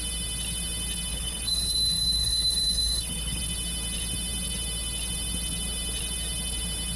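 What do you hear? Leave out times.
Piezo speaker of an ATtiny85 countdown timer beeping.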